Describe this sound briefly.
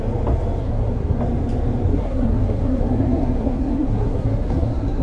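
JR East 205 series (600 subseries) electric multiple unit, heard from inside the car.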